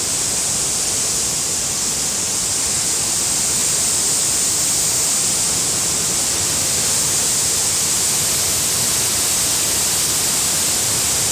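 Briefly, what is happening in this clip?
Swollen floodwater torrent and waterfall rushing, a loud, steady, unbroken water noise.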